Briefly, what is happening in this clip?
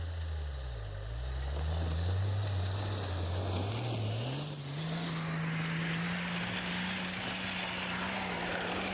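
Off-road 4x4 engines working in snow, the engine note repeatedly rising and falling as the vehicles rev.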